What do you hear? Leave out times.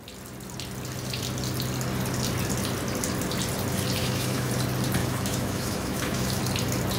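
Steady trickling and dripping water, as of hot-spring water running into a rock bath.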